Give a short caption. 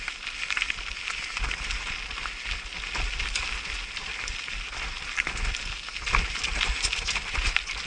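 Mountain bike riding over a loose-gravel dirt track: the tyres crunch on stones and the bike rattles with many small clicks, over a low rumble.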